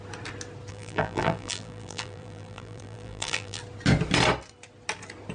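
Small 3D-printed PLA clips and a strip of double-sided tape being handled: a few light clicks and rustles, loudest in a short cluster about three and a half seconds in.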